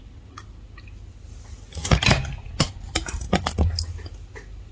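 Handling noise: a cluster of sharp clicks and knocks from objects being moved about, the loudest a little over two seconds in, with one more click near the end.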